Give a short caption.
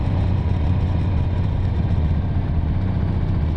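V-twin cruiser motorcycle engine running steadily at road speed, heard from on the bike, with wind rush over it.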